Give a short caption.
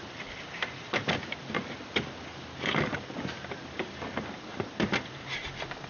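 Knocks, clicks and scrapes of a small metal-framed window being pushed and worked into a cut opening in a coop wall panel. There are a dozen or so separate knocks.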